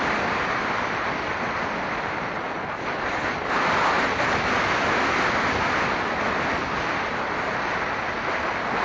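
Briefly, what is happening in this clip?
Wind rushing over the microphone of a camera on board a Phoenix 1600 RC model glider in flight.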